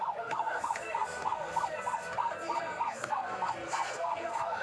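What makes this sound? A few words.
siren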